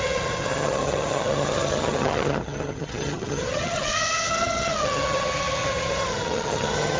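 FPV quadcopter's electric motors and propellers whining. The pitch climbs sharply right at the start as throttle comes up out of a dive, dips and recovers about two and a half seconds in, then holds fairly steady with small rises and falls. Wind noise on the onboard microphone runs underneath.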